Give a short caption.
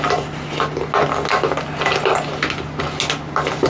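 Silicone spatula stirring chunks of dark chocolate and butter in a stainless steel bowl: the hard pieces knock and clack against the metal in quick, irregular strokes.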